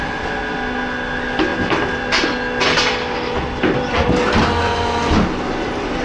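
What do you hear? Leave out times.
Automatic fly ash brick plant running.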